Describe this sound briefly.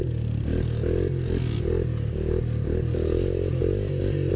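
Honda ATC three-wheeler's engine running under throttle while ridden over a rough trail, heard from on board. Its note rises and falls with the throttle, with a rising rev late on, and constant clatter and knocks from the machine jolting over bumps.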